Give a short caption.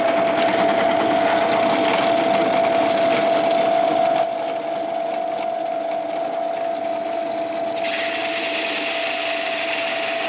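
Drill press running steadily with a 35 mm Forstner bit boring a hole through a wooden template board, with one steady motor whine throughout.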